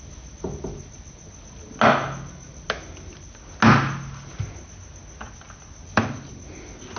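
Sharp knocks and snaps as the wire spring clamp is worked onto the rubber door seal of an LG WD12020D front-loading washing machine. The two loudest come about two seconds apart, each with a brief ringing after it, amid a few fainter clicks.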